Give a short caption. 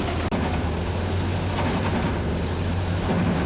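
Starchl U-1200 crane-fed drum wood chipper running under load, chipping whole logs: a steady heavy low drone under a dense, continuous noise of wood being cut into chips.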